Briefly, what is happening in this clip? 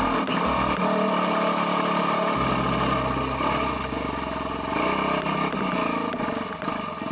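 Trail motorcycle engine running under way, ridden along a muddy off-road track, the throttle rising and easing with the ground.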